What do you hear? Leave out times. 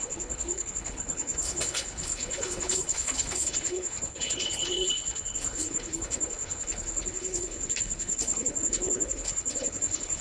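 Male highflyer pigeons cooing, one low rolling coo after another. A steady high-pitched whine sits underneath, with a few short clicks.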